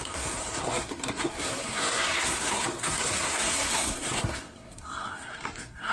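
Packaging rustling and crinkling as items are rummaged for in a box, ending with a plastic-wrapped, vacuum-sealed blanket being lifted out.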